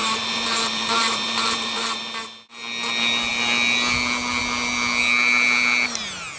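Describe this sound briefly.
Dremel rotary tool with a sanding drum running at a steady whine, grinding intermittently against the plastic edge of a shifter mount to smooth a fresh cut.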